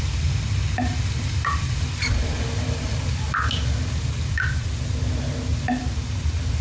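Water drops plinking into a full bathtub, about seven separate drips at uneven intervals, the loudest about halfway through, over a low steady hum.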